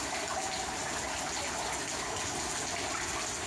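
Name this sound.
rain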